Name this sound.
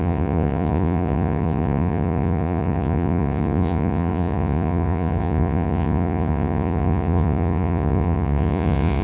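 vehicle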